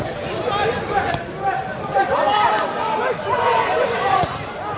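Several voices talking and calling over one another, players on the pitch and spectators at the touchline, with no single speaker standing out.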